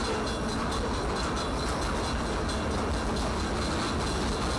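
Union Pacific coal train's loaded-looking coal cars rolling past at close range: a loud, steady rumble of steel wheels on the rails.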